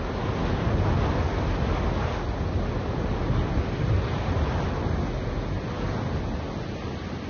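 Wind blowing through grass and trees, a steady rushing with a low rumble that swells and eases in gusts.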